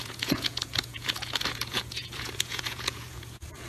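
Small plastic hardware bag crinkling as it is handled, with light irregular clicks from the metal parts inside, over a low steady hum.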